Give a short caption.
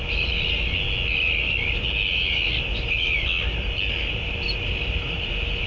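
Continuous high-pitched chirping chorus of small birds or insects in open grassland, with short separate chirps scattered through it and a low rumble of wind on the microphone.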